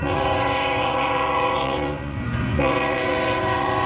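Union Pacific diesel freight locomotive's multi-chime air horn sounding for a road grade crossing: a long blast, a short break about two seconds in, then a second long blast, over the low rumble of the approaching train.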